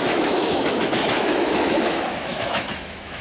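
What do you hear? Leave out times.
Diesel-electric locomotive hauling passenger coaches passes close at speed.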